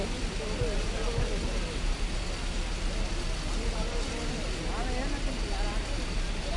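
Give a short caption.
Busy street-market ambience: a steady hum of traffic with indistinct voices of people talking in the background.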